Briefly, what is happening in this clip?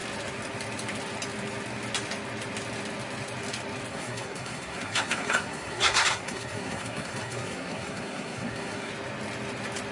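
Fried rice sizzling steadily in a frying pan.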